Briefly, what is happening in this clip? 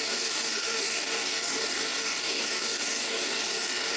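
South Bend 8K metal lathe running steadily with its chuck spinning.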